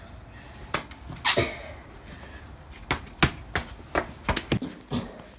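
A series of about ten irregular light taps and knocks, two at first and then coming faster from about two and a half seconds in.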